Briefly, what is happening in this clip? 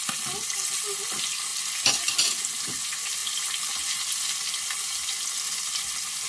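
Battered chicken deep-frying in a pot of hot oil: a steady sizzle.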